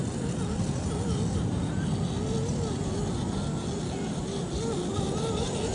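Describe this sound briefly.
Brushed electric motor and gear drivetrain of an RC rock crawler whining, its pitch wavering up and down as the throttle is worked at crawling speed, over steady low background noise.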